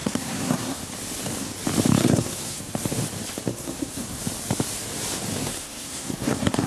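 Sleeping bag fabric rustling and shuffling against a sleeping pad as someone wriggles into the bag, with small crinkles and knocks. The loudest bout of rustling comes about two seconds in.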